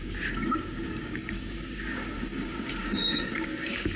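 City street traffic with a steady low rumble of road noise, broken by several brief high-pitched squeals.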